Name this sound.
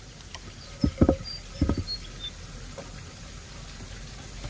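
chopping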